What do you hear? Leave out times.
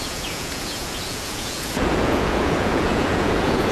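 Steady rushing of distant waterfalls in rainforest.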